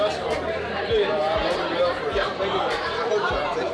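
Several people talking over one another in a busy room, with a man saying "thank you, man."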